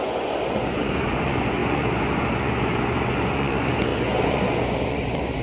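Goodman 4-ton package heat pump running: the steady rush of the condenser fan over a low compressor hum, the hum growing stronger about half a second in.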